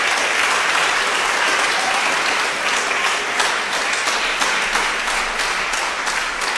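Concert hall audience applauding, steady and dense, easing off slightly near the end.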